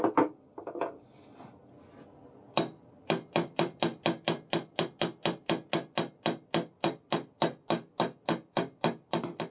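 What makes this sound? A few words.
hammer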